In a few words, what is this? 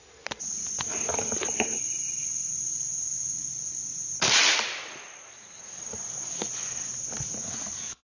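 gunshot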